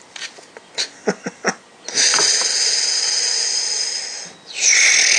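A screwdriver clicks against a small-engine carburetor several times. Then come two long hissing blasts of pressurized spray into the carburetor body, the second starting about four and a half seconds in and louder.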